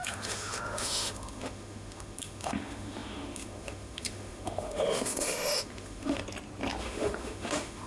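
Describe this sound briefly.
Close-up chewing and crunching of mouthfuls of green papaya salad with raw shrimp: crisp, irregular crunches and wet mouth sounds throughout.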